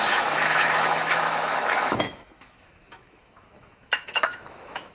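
Coffee-making sounds: a steady hiss for about two seconds that cuts off with a click, then a few light clinks of cups and metal near the end.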